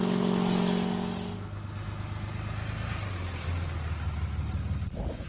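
Pickup truck engine running hard at a steady pitch under load. About one and a half seconds in it drops to a lower note, and near the end the sound cuts off abruptly.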